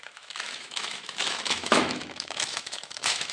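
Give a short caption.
Crinkly plastic wrapper of a pack of kağıt helva wafer sheets rustling in irregular bursts as it is handled and opened, with a few sharp knocks among them.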